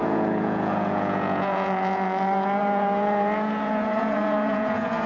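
Suzuki Swift race car engine running at high revs as the car drives past, its pitch climbing slowly as it accelerates out of a corner and then holding steady.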